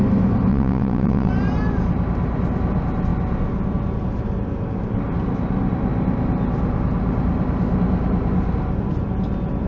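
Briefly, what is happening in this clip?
Solaris Urbino 12 city bus heard from inside while driving: engine and drivetrain running steadily, with a whine that glides down and back up in pitch.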